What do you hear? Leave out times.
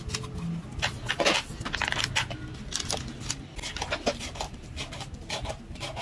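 Hands handling and seasoning whole raw red snapper in a plastic tray: scattered, irregular taps and knocks as the fish are lifted, turned and set back against the tray, with soft rubbing between them.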